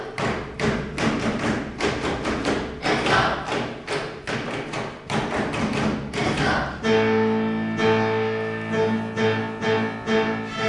string concert of 5th class, most of them play an instrument only since a few months, but enjoy it quite a lot
(Sony PCM D50, Primo Em172)
24 January, ~17:00